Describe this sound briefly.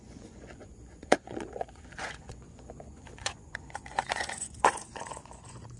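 A plastic tackle box and fishing lures being handled: scattered sharp clicks, rattles and clatters of plastic and metal come in clusters, with rustling in between.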